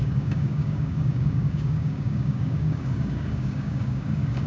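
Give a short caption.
Beaten egg sizzling in a rectangular tamagoyaki pan over a gas flame.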